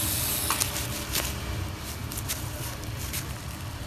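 Steady low hum of a rotary tattoo pen machine running, with a few soft clicks as the skin is wiped with a gloved finger.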